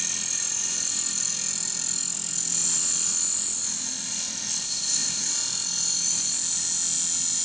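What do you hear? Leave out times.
Skew chisel cutting a spinning wood-and-resin medallion blank on a wood lathe: a steady high hiss over the low hum of the lathe.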